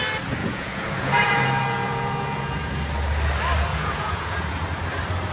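Vehicle horns honking as race support vehicles pass: a short toot at the very start, then a longer one about half a second in. Under them runs the steady engine of a pickup truck driving past close by.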